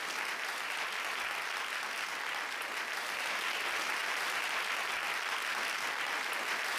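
Crowd applause that starts suddenly and swells a little louder about halfway through.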